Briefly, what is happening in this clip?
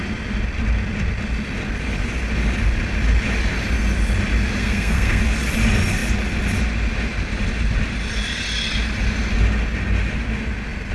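Wind rushing over the microphone of a camera mounted on a moving motorbike, with the bike's engine and road noise underneath as a steady low rumble.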